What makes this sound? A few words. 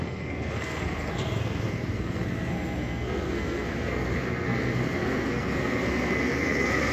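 truck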